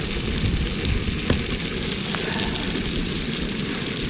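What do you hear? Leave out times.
Fish frying in a pan on a gas canister backpacking stove: a steady sizzle with scattered pops and crackles over the low rush of the burner.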